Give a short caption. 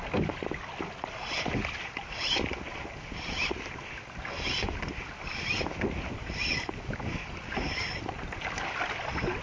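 Water slapping and knocking against an Ocean Kayak's plastic hull, with wind on the microphone.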